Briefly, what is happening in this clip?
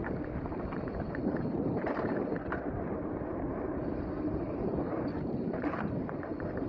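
Wind rushing over the microphone mixed with mountain bike tyres rolling on a dirt trail and the bike rattling.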